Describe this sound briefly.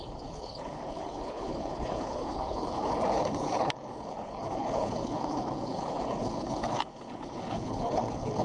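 Globe Big Blazer cruiser skateboard's wheels rolling over rough asphalt: a steady, gritty rumble picked up by a camera mounted low on the board.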